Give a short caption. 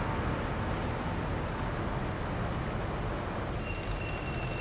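Car engine and road noise from an SUV driving slowly beside a bicycle, steady and slowly fading.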